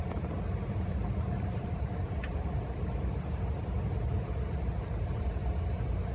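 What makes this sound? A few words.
rumble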